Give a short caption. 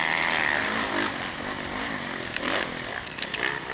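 Dirt bike engine at racing speed on a motocross track, heard from on board: it revs up in repeated rising sweeps and drops back when the throttle is closed, over a steady rush of hiss.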